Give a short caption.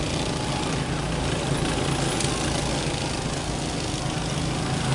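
Several go-kart engines running as the karts lap the track, a steady drone with one kart passing close by.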